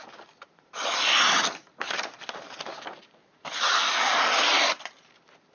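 A Schrade SCH306 folding knife's blade slicing through a sheet of printer paper: two long slicing strokes of about a second each, one about a second in and one past the middle, with a shorter cut between them.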